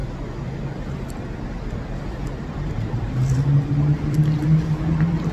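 A car engine running in a concrete parking garage: a low rumble, with a steady hum that grows louder through the second half as the vehicle nears.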